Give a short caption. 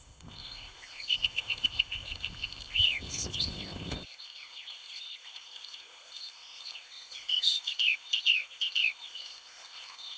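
Birds chirping and trilling in quick series over a steady high insect drone.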